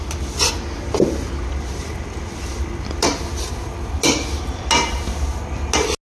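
A metal utensil scraping and clinking against a heavy-bottomed metal pan as besan roasting in ghee is stirred, with about six sharp knocks at irregular intervals over a low steady rumble. The sound cuts out briefly near the end.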